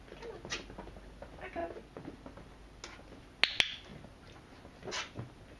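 Soft scuffs and rustles of a Schipperke shifting on a Wii balance board and taking a treat from a hand. Two sharp clicks in quick succession a little past halfway are the loudest sounds.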